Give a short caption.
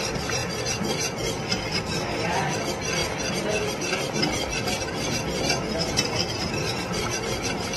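Wire whisk stirring teriyaki sauce in a metal pot, the wires scraping and clinking against the pot in quick, continuous strokes while the sauce cooks down to thicken.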